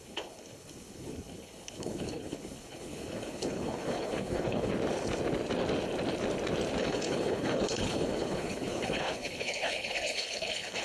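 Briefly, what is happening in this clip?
Mountain bike riding down a dirt trail: tyre rumble and wind rushing over the microphone, with the rattle of the bike, rising and falling with speed.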